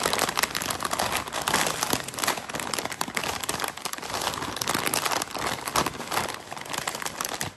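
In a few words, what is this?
snack bag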